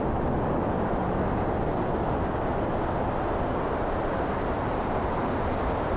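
Steady rushing outdoor noise, heaviest in the low end, with no distinct events in it. It cuts off abruptly near the end, leaving a brief faint tone and then silence.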